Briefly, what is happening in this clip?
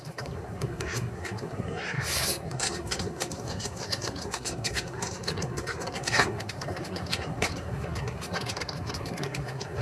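A person eating close to the microphone: chewing and mouth sounds with scattered clicks and taps, over a faint steady hum.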